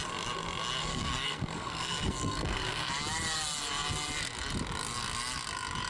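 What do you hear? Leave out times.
Radio-controlled speedboat's motor whining at speed across the water, its pitch rising and falling as it runs.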